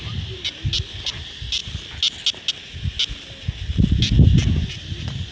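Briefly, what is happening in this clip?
Outdoor ambience.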